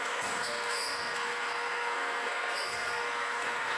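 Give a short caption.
Basketball game sounds in a gym: sneakers squeaking in short high chirps on the hardwood floor and a basketball being dribbled, over a steady hiss and hum.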